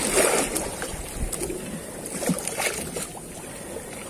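Sea water washing against a small fishing boat's hull, with wind on the microphone and a few faint handling clicks.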